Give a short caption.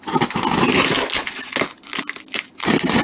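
Packing tape tearing and a cardboard shipping case being ripped open, with cardboard rustling and the sealed boxes inside scraping and knocking as they are taken out and set down.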